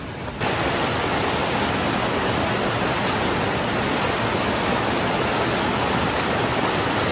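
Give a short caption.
Rain-swollen mountain river rushing through boulder rapids.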